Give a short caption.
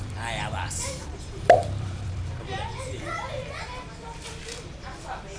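Voices of people talking in the background, children's voices among them.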